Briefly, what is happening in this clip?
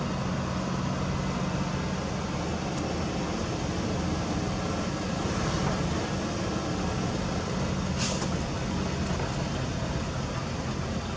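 Heavy diesel engine running steadily.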